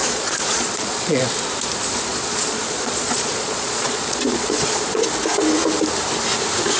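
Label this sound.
honeybees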